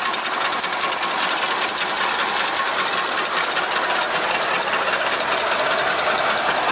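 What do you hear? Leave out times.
Yanmar YT333 tractor's diesel engine running under load while its rear rotary bed-shaper churns the soil, a steady, loud mechanical running with rattling from the tines, tracks and implement.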